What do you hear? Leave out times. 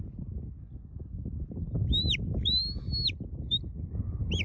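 Shepherd's whistle commands to a working sheepdog.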